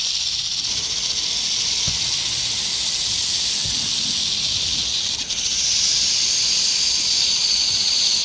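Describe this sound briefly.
Snakes hissing, a continuous layered hiss.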